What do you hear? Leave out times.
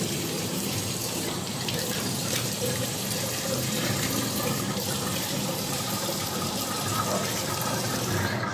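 Water running steadily from a lever tap into a washbasin.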